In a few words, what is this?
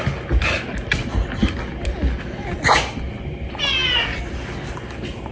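dog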